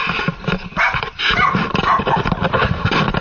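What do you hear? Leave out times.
A dog barking and whining again and again, over a low rumbling noise.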